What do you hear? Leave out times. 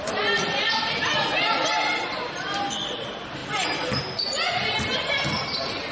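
Live basketball game sound on a hardwood court: the ball bouncing as it is dribbled, with players and spectators calling out.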